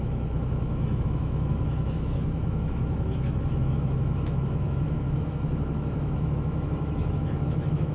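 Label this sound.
bus engine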